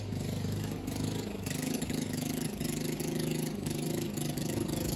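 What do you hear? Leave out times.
Toro walk-behind gas lawn mower running steadily while cutting grass.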